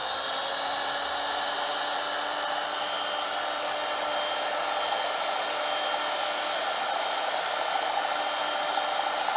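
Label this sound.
lathe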